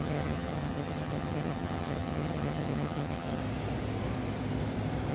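Steady city background hum of traffic, with a faint low tone that fades in and out.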